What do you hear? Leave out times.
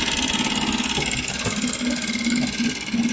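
Mariner 2.5 hp four-stroke petrol outboard idling in neutral.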